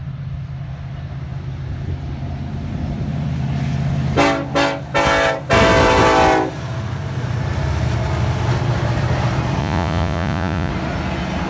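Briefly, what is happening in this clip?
Union Pacific SD70AH-T4C diesel locomotive approaching with its engine running.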